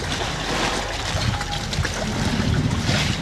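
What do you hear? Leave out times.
Wind on the microphone and the sea washing around an outrigger fishing boat.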